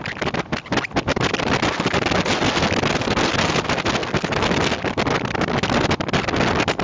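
Loud wind buffeting on the microphone of a camera moving along a road: a steady rushing rumble with rapid, uneven flutter.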